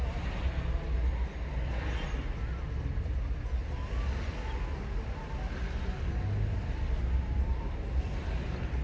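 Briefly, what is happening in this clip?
A car driving: steady low rumble of engine and tyres on the road.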